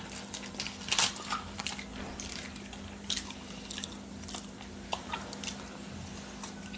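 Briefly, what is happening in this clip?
Close-up mouth sounds of people eating chicken curry and luchi with their hands: chewing and biting, with irregular sharp clicks and crunches. A steady low hum runs underneath.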